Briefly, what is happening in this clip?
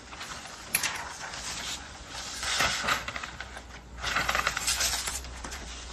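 A cat eating dry kibble from a bowl: faint crunching and small clicks of the pieces.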